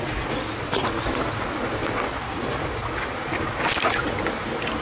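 Night insects such as crickets, with a thin steady high trill over a soft background hiss. A few sharp clicks sound about one and two seconds in, and a short scratchy noise about four seconds in.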